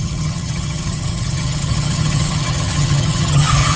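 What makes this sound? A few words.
car engine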